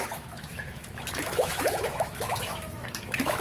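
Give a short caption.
Water sloshing and splashing in a shallow fish pond as fish stir at the surface, in uneven bursts.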